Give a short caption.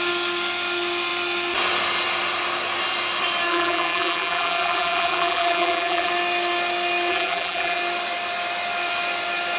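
Festool plunge router running at speed and cutting wood, a steady high whine over cutting noise, as it takes a shallow first pass of about 2–3 mm around a radius.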